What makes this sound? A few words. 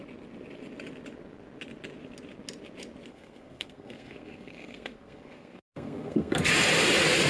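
water tap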